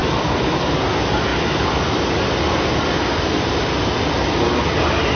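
Steady diesel engine drone of a passenger train standing at the platform, its engines idling with a low, even hum.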